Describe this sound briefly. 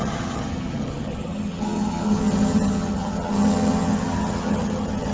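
Cockpit sound of a BMW E46 330i-based race car's 3.0-litre inline-six under full throttle.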